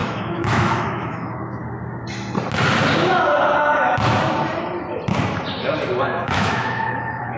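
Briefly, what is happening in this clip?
A basketball bouncing on a concrete court.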